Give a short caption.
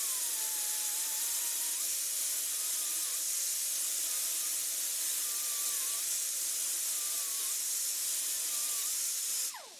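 Hand-held grinder with a small abrasive disc grinding cast iron stitching pins down on a Willys L-head engine block's machined deck: a steady, loud grinding hiss.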